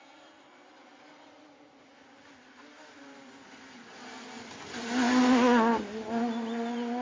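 Suzuki rally car's engine held at high revs as it approaches, getting steadily louder, then passing close by about five seconds in with the revs wavering, before carrying on with a steady note as it moves away.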